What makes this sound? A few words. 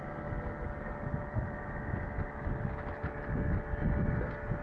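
wind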